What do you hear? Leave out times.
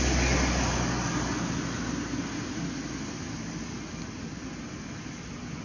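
Steady outdoor background noise, a hiss with a distant rumble like traffic or wind.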